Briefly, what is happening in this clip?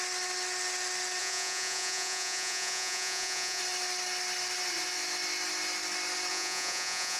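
Proxxon spindle on a homemade CNC gantry router running steadily at high speed, its cutter milling through a wooden sheet, with a constant high-pitched whine.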